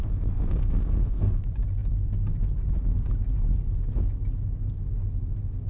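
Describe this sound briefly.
A car driving, heard from inside the cabin.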